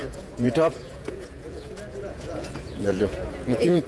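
People's voices in short bursts near the start and again in the last second, with a quieter stretch in between.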